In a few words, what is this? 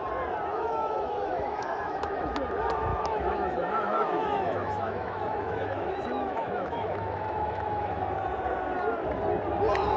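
crowd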